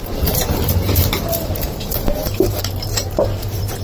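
Light, scattered clicks and taps of hands handling a raw, wet hilsa fish.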